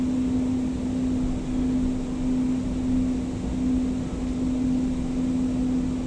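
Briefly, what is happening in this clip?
Inside a Siemens S200 light-rail car in motion: a steady hum over running noise.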